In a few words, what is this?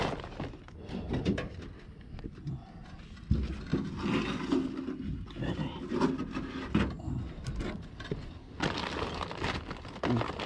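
gutter clearing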